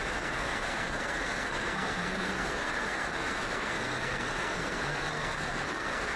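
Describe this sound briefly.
Shallow stream rushing over its stony bed: a steady water noise, heard through a keychain micro camera's small built-in microphone.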